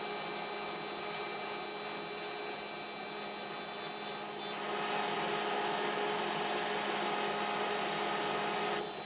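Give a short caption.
Aluminum being TIG welded.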